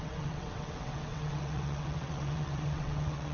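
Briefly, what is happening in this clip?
A crane's engine runs at a steady low hum while the crane holds a boxed tree on its cable.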